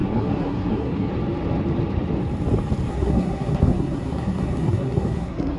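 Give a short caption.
Wind rushing over an action camera's microphone on a road bike riding at about 20 mph, mixed with tyre noise on the pavement. The noise is loud and steady.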